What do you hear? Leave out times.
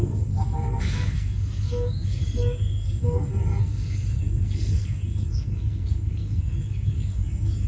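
Outdoor ambience.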